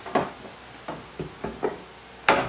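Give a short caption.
A Jeep Wrangler's windshield cowl panel knocking and clicking as it is set back in place and fastened down: about six sharp knocks.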